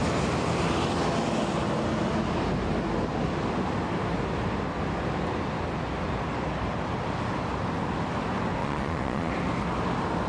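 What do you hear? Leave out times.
Steady outdoor rumble of road traffic.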